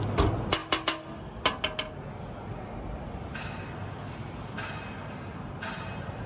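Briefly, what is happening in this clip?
Metal knocking and clinking on a steel checker plate as a cut steel part and a metal rod are handled.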